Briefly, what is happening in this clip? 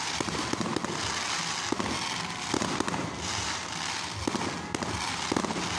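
Aerial fireworks display: shells bursting overhead in a continuous barrage.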